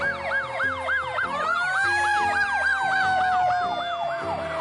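Fire truck sirens: one yelping in fast up-and-down sweeps, about four a second, over another wailing siren that rises about one and a half seconds in and then slowly falls.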